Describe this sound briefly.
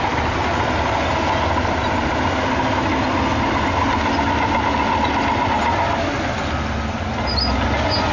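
Heavy diesel earthmoving machinery working.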